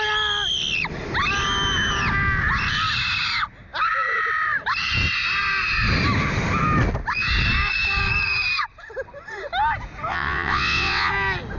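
Two riders on a slingshot reverse-bungee ride screaming: a string of long high-pitched screams, one after another, with short breaks for breath. A steady low rumble runs underneath.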